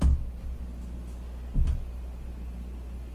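Two sharp key taps on a computer keyboard, about a second and a half apart, the first louder with a low thud: keystrokes that send the typed "cargo run" command to compile and run the Rust program.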